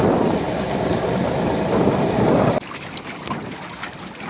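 Wind buffeting the microphone on a small sailboat under way, a loud choppy rumble. It cuts off suddenly about three seconds in, leaving a much quieter background with faint light ticks.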